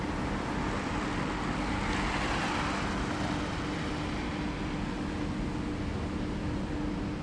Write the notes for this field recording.
Standing at the Dock on a rainy night